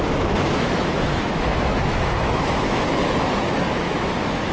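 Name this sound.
ocean surf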